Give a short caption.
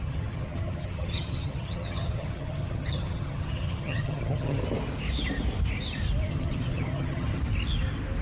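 Birds chirping in short, scattered notes.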